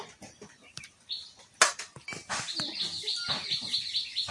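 A small bird chirping a fast run of repeated high notes through the second half. Before it come light clinks and one sharp clank of metal serving utensils against pots and plates.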